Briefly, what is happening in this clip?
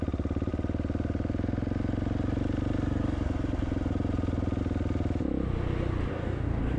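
Motorcycle engine running steadily under way on a dirt road, heard from the rider's own bike.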